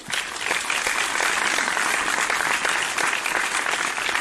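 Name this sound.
applause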